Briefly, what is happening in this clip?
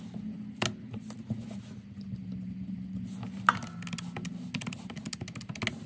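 Plastic keys of a Catiga desktop calculator being pressed in quick, irregular runs of clicks as figures are keyed in and added up.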